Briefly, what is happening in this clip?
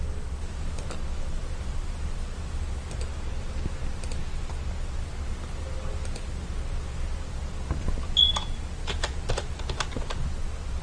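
Scattered clicks of a computer mouse and keyboard.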